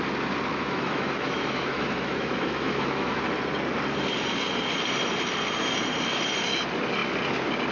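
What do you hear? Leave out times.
A 5-ton tracked all-terrain vehicle driving steadily, its engine running and its tracks clattering, with a high squeal now and then.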